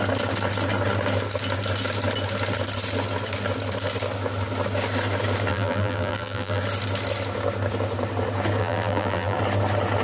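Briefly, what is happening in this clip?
Electric meat grinder's motor running with a steady hum while it grinds M&M candies.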